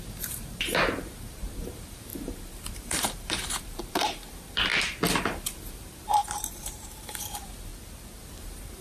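Small handling sounds of slime-making: a run of short clicks, taps and crackles from a plastic spatula working slime in a glass baking dish and from handling a plastic glitter bottle, clustered between about three and five and a half seconds in.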